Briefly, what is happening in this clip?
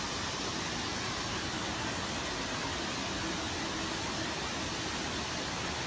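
Steady rush of water pumped over the slope of an indoor surf-simulator standing-wave ride: a constant, even roar of flowing water.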